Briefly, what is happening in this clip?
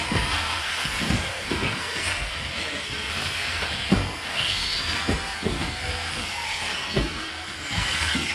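1/10-scale 2WD electric RC buggies with 17.5-turn brushless motors racing on an indoor carpet track: motors and tyres running, with frequent sharp knocks from landings and crashes on the jumps.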